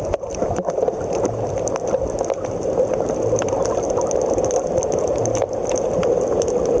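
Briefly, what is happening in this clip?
Underwater sound picked up by a camera in a waterproof housing while filming a coral reef: a steady, muffled water rush with faint scattered crackling clicks.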